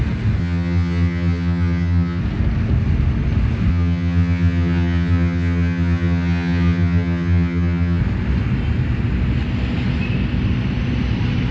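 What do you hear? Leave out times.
Car driving on wet, muddy streets, heard from inside the cabin: a steady low engine hum and road rumble.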